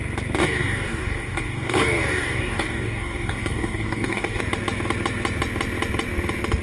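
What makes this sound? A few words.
motorcycle engine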